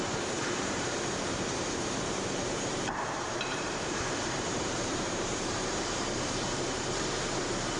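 Overhead crane running steadily with a low hum as it carries a steam turbine's upper inner casing, under constant industrial hall noise.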